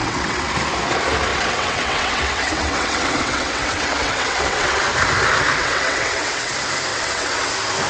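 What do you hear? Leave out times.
Märklin live-steam 0 gauge locomotive and its tinplate coaches rolling along tinplate track, a steady rumble and rattle with hiss.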